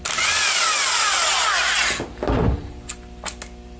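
Power drill with a socket spinning out the bolts of a Turbo 400 transmission's detent solenoid. The motor runs for about two seconds, its pitch rising and then falling. Then comes a low thump, followed by a few light clicks.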